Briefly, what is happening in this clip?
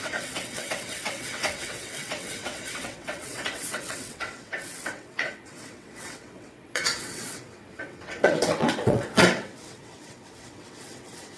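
Steel utensils being scrubbed by hand at a kitchen sink, under a thin stream of tap water.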